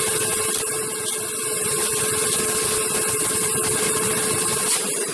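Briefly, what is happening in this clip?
One-cylinder Lego vacuum engine running with its throttle wide open, driving a Lego three-speed manual gearbox in first gear.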